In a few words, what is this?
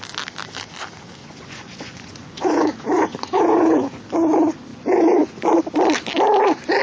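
puppy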